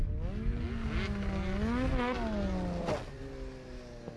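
Snowmobile engine revving hard, its pitch rising to a peak about two seconds in and then falling away. It settles into a quieter, steadier run after a sharp knock about three seconds in.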